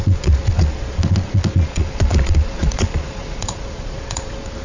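Typing on a computer keyboard: a quick run of keystrokes for about three seconds, then a few lighter, spaced-out clicks.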